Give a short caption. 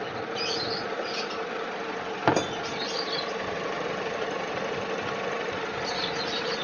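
Toyota VVT-i petrol engine idling steadily under an open hood, with faint high squeaks coming and going and a couple of sharp clicks.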